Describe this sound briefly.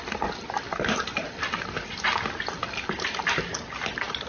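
A dog chewing an alligator chew treat close to the microphone: irregular crunches and clicks of teeth on the hard chew.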